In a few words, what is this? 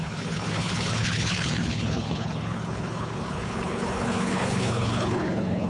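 car engine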